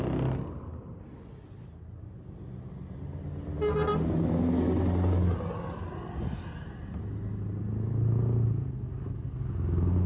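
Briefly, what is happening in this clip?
Several customised heavy trucks, among them a Scania, driving past one after another with loud engines and exhausts, and horns sounding in long held blasts.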